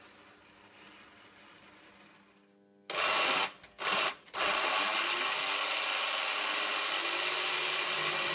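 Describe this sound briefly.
Small electric motor of a Lionel toy coal loader running its conveyor: a steady mechanical hum and buzz.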